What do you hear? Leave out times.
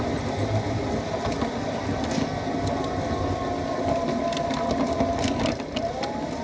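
Garden-scale model streetcar's electric motor and gearing running, a steady mechanical whine with scattered clicks, heard from on board the car.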